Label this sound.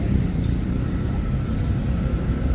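birds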